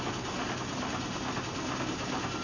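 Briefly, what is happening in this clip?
1904 American LaFrance steam fire engine running while pumping water, its steam engine and pump making a loud, steady, hissing mechanical noise.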